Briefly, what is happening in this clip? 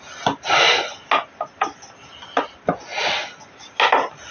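Scattered light clicks, taps and brief rustles of hands working at a wooden clock case and its dial.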